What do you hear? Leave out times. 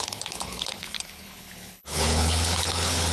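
A car tyre rolling onto plastic toy cars and crushing them: repeated cracking, snapping and crunching of plastic over the low rumble of the car moving, broken by abrupt cuts.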